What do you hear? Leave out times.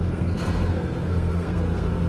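Combine harvester running steadily: a deep diesel engine hum under a constant whirring machinery noise.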